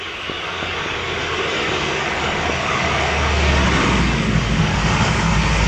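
Dash 8 twin turboprop's engines and propellers, a rushing roar with a deep rumble underneath, growing steadily louder as the aircraft lands.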